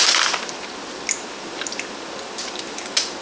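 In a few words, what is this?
plastic bag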